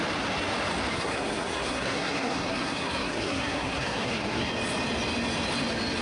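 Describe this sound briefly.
Freight train cars (tank cars, boxcars and flatcars) rolling past, a steady loud noise of steel wheels on rail.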